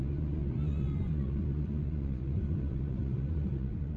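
Steady, loud low rumble of a Boeing 737-800 heard from inside the passenger cabin.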